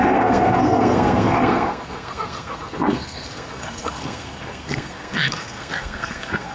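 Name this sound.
dog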